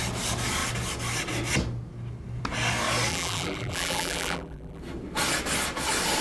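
Fine Scotch-Brite abrasive pad rubbed quickly back and forth along the edges and beaded moulding of finished wood, smoothing the dried finish without cutting through the sharp edges. The rubbing stops briefly twice, about one and a half and four seconds in.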